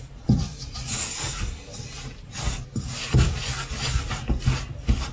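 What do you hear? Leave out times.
A wooden spoon stirring thick flour-and-egg dough in a stainless steel mixing bowl, scraping and knocking against the bowl in irregular strokes.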